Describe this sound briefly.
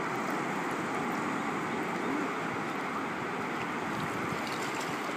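Shallow water rippling and lapping over a sandy bottom: a steady, even wash of water.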